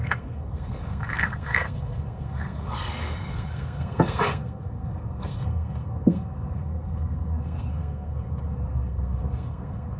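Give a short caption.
Old engine oil draining in a steady stream from the oil pan's drain hole into a plastic drain pan: a faint, even pouring noise. A few clicks and knocks of tools being handled break in.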